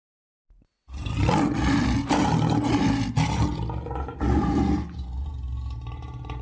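Lion roaring, starting about half a second in with deep, rough roars that are loudest for about four seconds, then carrying on more quietly.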